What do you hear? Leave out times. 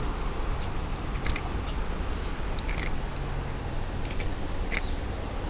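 Handling noise: scattered small clicks and crunchy rustles over a steady low rumble.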